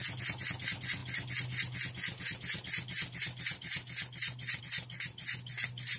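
Model uniflow steam engine with a 35 mm bore running on compressed air: a fast, even train of hissing exhaust puffs, about five a second.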